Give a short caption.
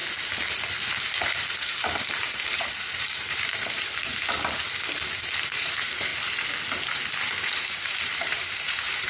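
Small chicken pieces sizzling and crackling as they brown in sunflower oil in a frying pan, stirred with a wooden spatula that scrapes the pan now and then.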